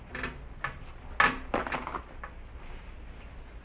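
Eating sounds from a seafood boil of king crab legs and mussels: a few short sharp clicks and crackles, the loudest about one and a half seconds in.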